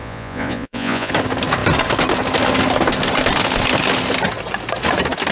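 A press crushing a model car: dense, rapid clicking and crackling over a steady low hum, starting about a second in and cutting off suddenly near the end.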